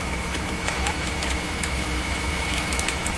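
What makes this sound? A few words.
plastic cover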